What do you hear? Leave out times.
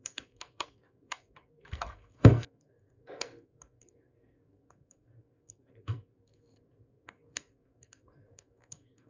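Small plastic Lego bricks clicking and clattering as they are handled and snapped together, with a few louder knocks spread through.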